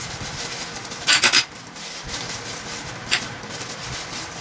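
Plastic-gloved hands handling onion pieces and a whole raw chicken in a glass bowl while stuffing it: a quick cluster of three sharp clicks about one and a half seconds in, and one more click later.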